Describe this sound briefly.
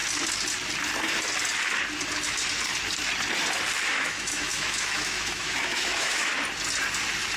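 Tube ice from a tube ice machine clattering down a stainless chute into a plastic basin: a dense rattle of many small ice cylinders that does not stop, over the machine's steady hum.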